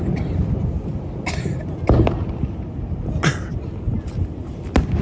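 Aerial firework shells bursting: two sharp bangs about three seconds apart, with quieter pops between them.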